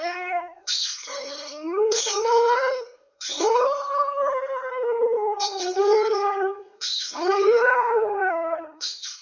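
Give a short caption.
Siberian husky howling along with a squeaking rubber chicken toy.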